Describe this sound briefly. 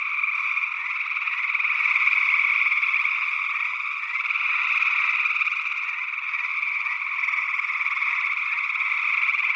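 Dense chorus of many gray treefrogs trilling at once, their overlapping calls merging into a steady, unbroken wall of sound.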